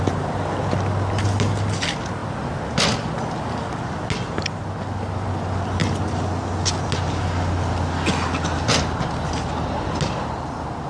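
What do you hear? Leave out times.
A basketball bouncing on an asphalt court: sharp single thumps at uneven intervals, about eight in all, over a steady low hum.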